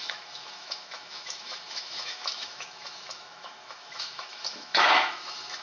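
Wooden balance board rocking on a tiled floor under a baby's feet: small scattered clicks, then one loud, short clunk about four and a half seconds in as the board tips.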